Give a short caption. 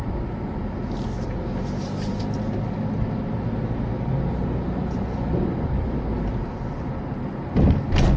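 Car driving slowly, heard from inside the cabin: steady low engine and road rumble.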